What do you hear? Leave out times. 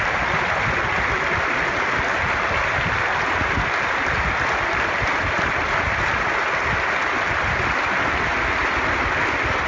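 A packed football stadium crowd clapping in a long, steady ovation, a dense even wash of applause from the whole stand.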